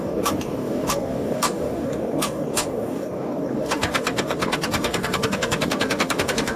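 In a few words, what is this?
power hammer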